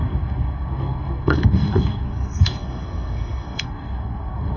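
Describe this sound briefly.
Long-neck butane utility lighter clicking as its trigger is pulled.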